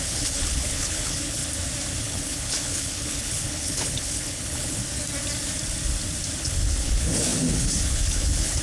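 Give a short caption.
Injured Sri Lankan elephant lying on its side, breathing.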